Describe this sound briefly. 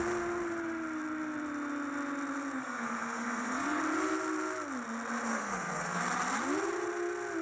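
Brushless motors and propellers of an XL7 7-inch FPV drone, heard through its onboard camera: a loud whine whose pitch climbs and falls with the throttle, swelling up a few times, over a steady hiss.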